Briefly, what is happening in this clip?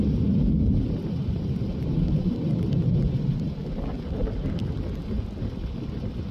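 Thunder from a severe thunderstorm.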